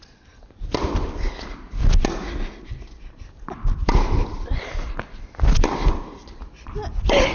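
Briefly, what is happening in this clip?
Tennis rally on an indoor hard court.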